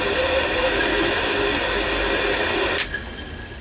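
Butane jet flame of a TorJet Turbo jet lighter hissing steadily against an aluminium can. It cuts off with a click about three seconds in.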